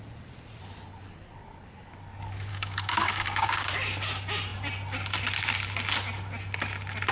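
An African elephant moving through long grass at close range: irregular rustling and crunching of grass and twigs as it walks and sweeps its trunk through the vegetation, starting about two and a half seconds in with several sharper cracks. A faint steady low hum runs underneath.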